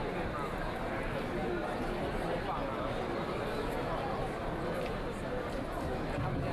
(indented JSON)
{
  "title": "Legislative Yuan, Taiwan - occupied the Legislative Yuan",
  "date": "2014-03-27 20:49:00",
  "description": "Student activism, students occupied the Legislative Yuan（Occupied Parliament）",
  "latitude": "25.04",
  "longitude": "121.52",
  "altitude": "11",
  "timezone": "Asia/Taipei"
}